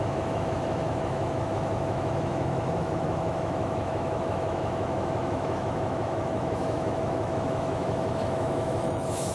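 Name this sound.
train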